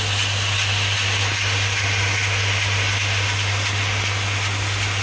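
Water jets spraying from a spray bar onto the rotating stainless steel mesh drum of a homemade drum filter: an even hiss of spray, over a steady low hum and a regular ticking about two times a second.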